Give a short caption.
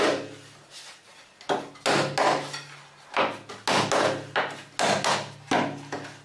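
Loose OSB panels being shifted and knocked into place on top of an OSB compartment cabinet. Soft wooden knocks and scraping come first.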